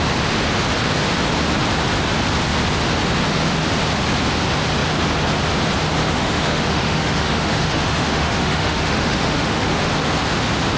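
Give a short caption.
Steady rush of wind over the microphone with the low drone of an AutoGyro MTO gyroplane's engine and propeller in level cruise flight.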